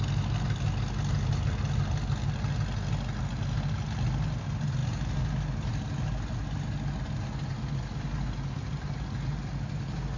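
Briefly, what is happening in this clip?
A 1969 Ford Mustang Mach 1's V8 idling steadily through its dual exhaust, a deep rumble.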